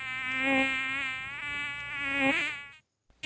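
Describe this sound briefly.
Mosquito buzzing, its whine wavering up and down in pitch, repeated over and over.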